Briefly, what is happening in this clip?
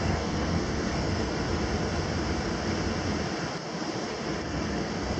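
Storm-force typhoon wind channelled between high-rise tower blocks, a loud, steady rush mixed with heavy rain.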